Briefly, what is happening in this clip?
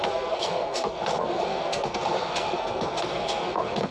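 DP diesel railcar rolling along the track: a steady running rumble with frequent irregular knocks and rattles from the wheels and body.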